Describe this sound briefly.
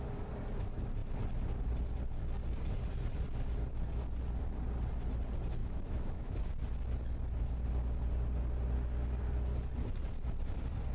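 Solaris Urbino 12 IV city bus driving.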